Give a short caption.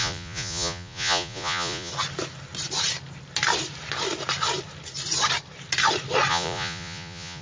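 Perforated steel skimmer stirring and scraping onions and capsicum in sauce around an iron kadai.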